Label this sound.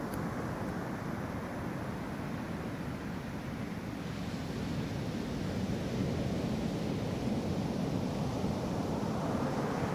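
ocean surf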